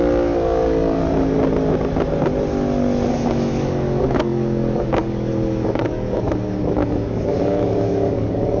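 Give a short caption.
Yamaha R1 sportbike's inline-four engine heard from the saddle under hard acceleration.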